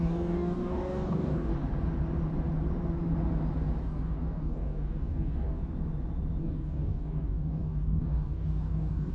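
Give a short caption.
Fuel-injected 396 big-block V8 of a 1970 Camaro heard from inside the cabin while driving.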